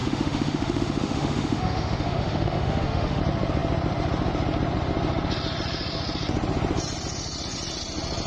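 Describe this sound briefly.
Homemade circular sawmill's large blade ripping a big sengon (albizia) log lengthwise, with the machine's engine running steadily underneath.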